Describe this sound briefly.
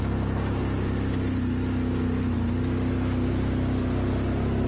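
Can-Am Outlander 1000R ATV's V-twin engine running as the quad rides along a gravel trail.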